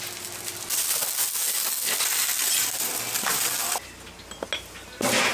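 Kitchen work sounds: a loud hiss from about half a second in, broken by sharp clinks of glass or crockery, and changing abruptly twice.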